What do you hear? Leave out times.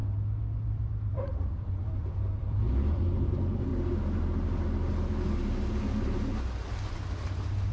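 A fishing boat's inboard engine running steadily at low speed with a deep hum.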